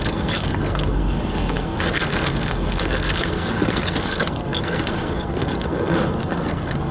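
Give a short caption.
Rummaging through a crowded makeup bag: crinkling with many light clicks and rattles as cosmetics are moved around.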